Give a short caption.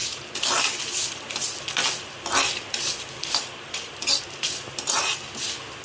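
Whole spices sizzling as they fry in a little oil in a kadai.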